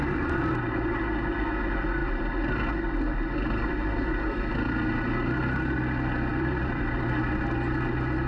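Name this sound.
ATV engine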